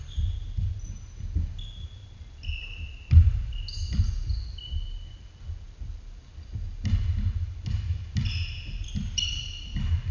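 Basketball bouncing and players' feet thudding on a hardwood gym floor, with many short, high sneaker squeaks. The heaviest thumps come just after the start and about three and a half seconds in.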